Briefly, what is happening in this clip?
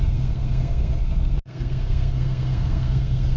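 Bus engine running steadily while the bus drives, heard inside the cabin as a low hum with road noise.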